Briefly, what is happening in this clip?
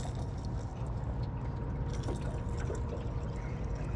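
Water lapping and splashing irregularly against a boat hull on a river, over a steady low rumble and a steady hum.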